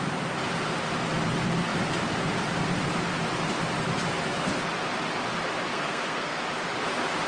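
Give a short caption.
Torrential typhoon rain pouring steadily.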